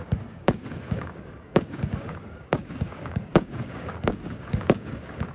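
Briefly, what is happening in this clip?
Röder Feuerwerk 'Atomik Sisters' firework firing, with shots launching and bursting overhead.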